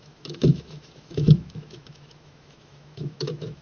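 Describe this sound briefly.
Bags and hiking gear being set down in a car's cargo area: a scattering of about seven soft thumps and rustles at irregular intervals.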